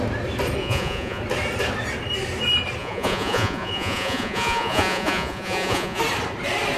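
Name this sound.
freight train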